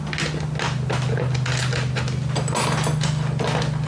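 Scattered light clicks and knocks of tools and parts being handled on a table saw, with one louder knock near the three-second mark, over a steady low hum.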